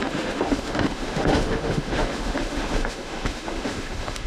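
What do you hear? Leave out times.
Mountain bike descending a rough dirt trail.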